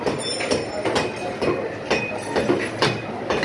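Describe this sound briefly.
Cleaver chopping goat meat on a wooden chopping block.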